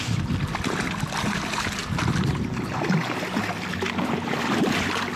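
Shallow river water rushing and splashing around wading legs and a landing net as a rainbow trout is netted, with irregular small splashes throughout.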